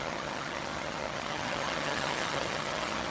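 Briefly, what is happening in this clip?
Steady rushing noise of bubbling water, even and unbroken.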